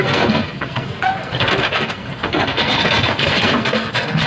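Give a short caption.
Foton crawler excavator's engine running steadily under load, with an irregular stream of clanks, knocks and scrapes as its steel bucket works broken asphalt slabs.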